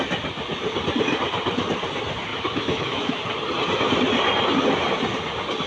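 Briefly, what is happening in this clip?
Indian Railways passenger train's coaches passing at speed, wheels clicking rapidly over rail joints over a steady rumble.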